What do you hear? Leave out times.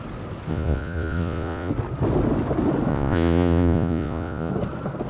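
Thunder: a low rumble builds.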